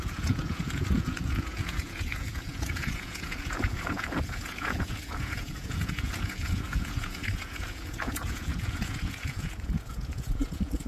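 Wind rumbling on the microphone and tyres rolling over a dirt path during a bike ride, with a dog panting close by.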